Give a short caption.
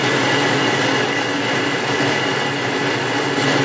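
Boxford lathe running, its carbide insert tool turning down a mild steel bar, with a steady whine under the cutting noise.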